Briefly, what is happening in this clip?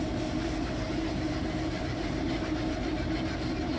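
Steady drone of a commercial kitchen exhaust hood and a gas wok burner on high flame.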